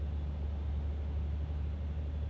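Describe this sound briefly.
Steady cockpit drone of a Beechcraft A36 Bonanza gliding with its engine throttled back to idle for a simulated engine failure.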